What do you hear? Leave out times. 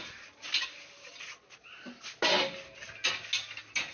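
Steel scaffold tubes and frames clanking and scraping against each other as they are handled and fitted together, in three bursts.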